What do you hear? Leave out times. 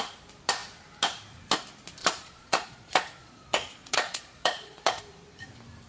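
Machete blade chopping into a wooden stick.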